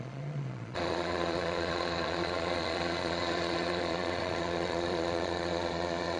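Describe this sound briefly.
Combine harvesters running as they cut grain.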